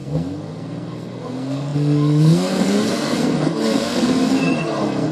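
Off-road 4x4's engine revving hard, its pitch climbing over the first two seconds and then held high under a loud rushing noise. A single sharp bang comes near the end.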